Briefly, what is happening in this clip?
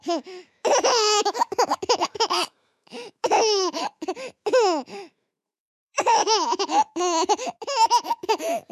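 A young child laughing in four bursts of rapid, high-pitched giggles, separated by short silences.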